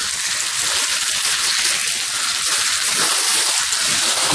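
Floured pieces of pike frying in oil in a pan on a portable gas stove: a faint, steady sizzle, louder for about half a second some three seconds in.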